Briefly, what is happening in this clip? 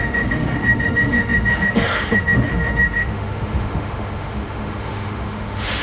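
Inside a Newag Impuls 2 electric train: a fast-pulsing high beep.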